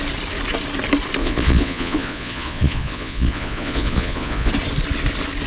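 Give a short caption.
Mountain bike rolling along a dirt singletrack: continuous tyre and drivetrain noise, with irregular thumps and rattles as the bike goes over bumps, and leaves and grass brushing against the bike and rider.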